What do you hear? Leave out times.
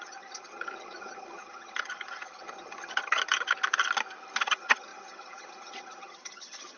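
A cabinet shelf being handled and set into place.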